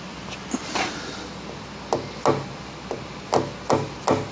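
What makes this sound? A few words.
hammer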